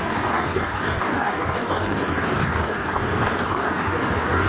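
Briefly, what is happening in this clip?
Motorcycle engine running steadily.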